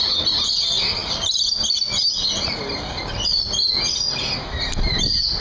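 A flock of rainbow lorikeets chattering and screeching, with many shrill chirps overlapping without a break. A brief low thump comes about four and a half seconds in.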